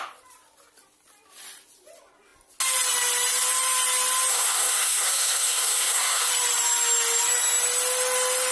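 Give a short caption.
Hand wood carving.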